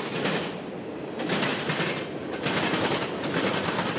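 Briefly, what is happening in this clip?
Freight cars of a manifest train (tank cars, covered hoppers, gondolas) rolling past close by, their steel wheels clacking over the track in a steady, rapid rhythm.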